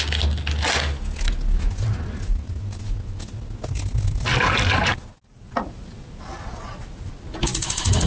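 A paper sachet crinkling as its contents are shaken into a pot of milk, then a whisk stirring the liquid in the pot. Near the end comes a quick run of whisk strokes, followed by a single knock.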